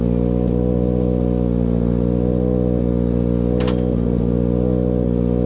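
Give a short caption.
Steady car-engine hum at an unchanging pitch.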